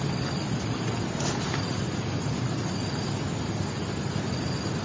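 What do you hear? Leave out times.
Steady outdoor ambience: a low rumble under a thin, high, steady insect drone, with a few faint clicks and rustles from a tarp being handled.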